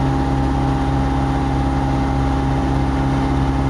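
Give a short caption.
Diesel locomotive engine running steadily, heard close beside the engine compartment.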